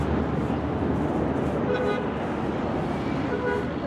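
Busy city street traffic, with engines running, and two short vehicle horn toots: one about two seconds in and another near the end.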